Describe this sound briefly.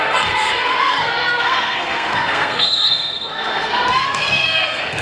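Volleyball players and spectators calling out and chattering in a large gym, with knocks of a ball bouncing on the hardwood floor.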